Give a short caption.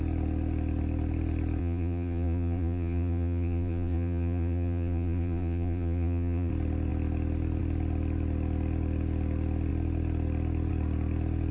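Cold start of a VW Scirocco R's turbocharged 2.0-litre four-cylinder through a Remus cat-back exhaust with the factory catalytic converter and no middle silencer: a short crank.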